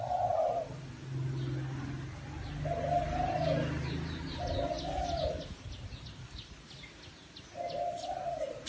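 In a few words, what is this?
dove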